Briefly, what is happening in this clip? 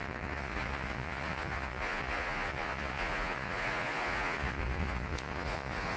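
Wind buffeting the microphone and water rushing along the hull of a sailing yacht under way.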